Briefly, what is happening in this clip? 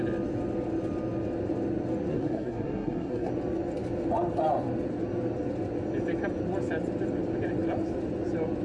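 Steady cockpit noise from an airliner flight simulator on approach: the simulated engine and airflow hum runs evenly throughout.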